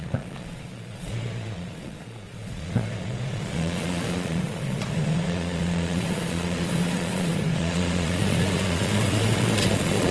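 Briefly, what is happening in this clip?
Lifted Isuzu Trooper's engine revving under load as it crawls over rock ledges, its pitch rising and falling.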